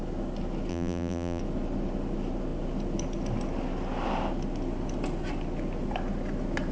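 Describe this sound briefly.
Small clicks of metal and plastic parts and a brief rustle of cloth as a gravity-feed paint spray gun and its cup are wiped out with a shop towel, over a steady low hum.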